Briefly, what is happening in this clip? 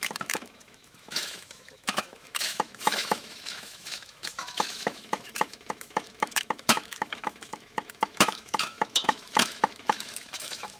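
Small crabs' shells cracking and snapping as their top shells are pried off and the bodies broken by hand, with clinks and splashes in a steel basin of water.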